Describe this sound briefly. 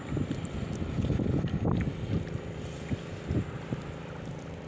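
Water splashing and sloshing as a fisherman wades waist-deep in a muddy lake and hauls in a cast net.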